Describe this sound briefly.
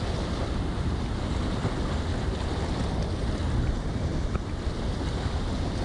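Sea waves washing and splashing against a rocky shoreline, with steady wind buffeting the microphone.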